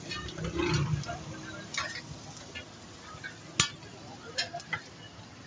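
Shami kababs sizzling on a large flat griddle, with scattered metal clinks from the spatula and a steel plate. The loudest is a single sharp clink about four seconds in.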